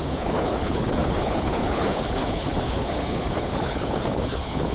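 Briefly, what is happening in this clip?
Strong storm wind buffeting the microphone, over the low, steady rumble of an approaching EMD diesel freight locomotive.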